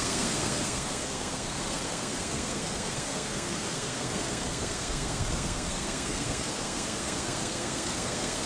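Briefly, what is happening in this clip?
Heavy rain falling steadily in a thunderstorm, a continuous hiss that swells a little now and then. A brief low thump comes late on.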